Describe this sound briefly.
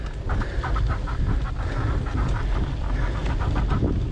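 Mountain bike being ridden along a dirt trail: wind buffeting the microphone over a steady stream of rattling and clicking from the bike on the rough ground.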